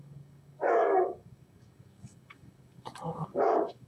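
Dog barking: one bark about a second in, then two more in quick succession near the end, the last the louder.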